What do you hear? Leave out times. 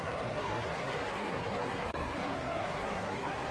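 Shallow stream rushing over rocks in small rapids: a steady, even rush of water.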